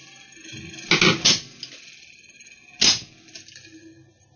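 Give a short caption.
Mechanical slot machine mechanism worked through its handle-pull cycle: sharp metallic clacks of levers, springs and payout slides snapping into place.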